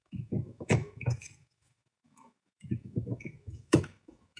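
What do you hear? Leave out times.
Hands handling a small circuit board and clipping alligator-clip test leads onto it: scattered clicks and rustles.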